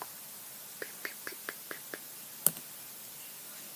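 Light plastic clicks and taps from handling a Lego-brick bow tie close to the microphone: a quick run of about seven ticks a second in, then one sharper click just before the middle.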